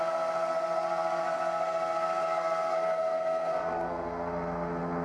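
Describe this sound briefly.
Tungaloy DoRec11 indexable milling cutter with LQMU-MJ inserts, on a long overhang, cutting in a CNC machining centre and giving off a loud, steady, high-pitched squeal: the chatter that comes with the long overhang.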